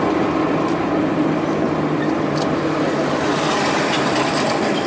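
Steady car engine and road noise heard from inside a moving car's cabin.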